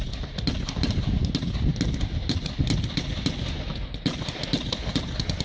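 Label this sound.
fireworks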